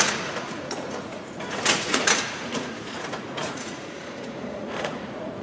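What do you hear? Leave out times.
Scattered, irregular mechanical clicks and knocks over a faint steady background.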